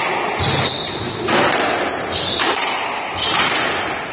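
Squash rally: the ball cracks off rackets and the court walls about once a second, five sharp knocks in all, with court shoes squeaking on the wooden floor between shots.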